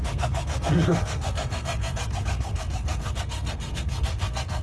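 Hand saw cutting through the hard shell of a painted spiny lobster in fast, even back-and-forth strokes. A brief voice sounds about half a second in.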